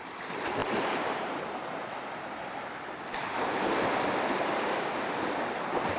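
Small waves breaking and washing up the sand at the water's edge: a surge about a second in and a longer one from about three and a half seconds in.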